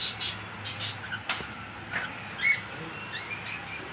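Cockatiels chirping and calling in short, high chirps and a few sharp calls, the loudest about two and a half seconds in, over a faint low steady hum.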